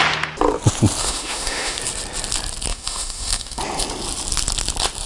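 Bubble wrap crinkling and crackling as it is pulled and crumpled off a small hand plane, with scattered sharp pops. A brief loud rush of noise opens it.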